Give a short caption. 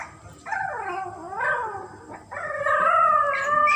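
A dog whining.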